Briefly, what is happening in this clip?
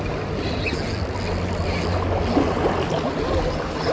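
River water rushing steadily, an even wash of flowing-water noise.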